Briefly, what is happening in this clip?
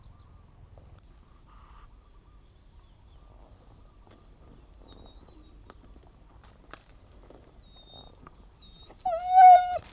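Outdoor forest ambience.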